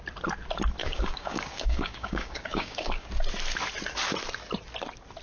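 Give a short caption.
Dog eating noisily from its food bowl: a fast, irregular run of chewing smacks and clicks.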